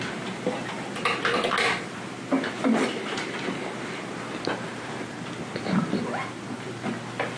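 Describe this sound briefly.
A small microphone being swallowed on its cable: scattered throat noises, gulps and gagging, with irregular sharp clicks and knocks from the microphone and its cable.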